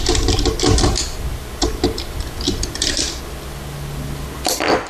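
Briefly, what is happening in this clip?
Rapid small clicks and plastic ticks of a screwdriver backing out a missed screw from a Dell Latitude D630 laptop's case.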